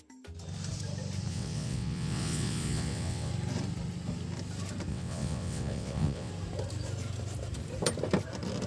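A motor vehicle engine running steadily, with a few sharp clicks near the end.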